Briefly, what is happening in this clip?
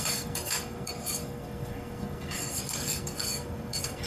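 Metal teppanyaki spatulas clicking and scraping on a steel griddle in frequent irregular strokes, over a steady low hum.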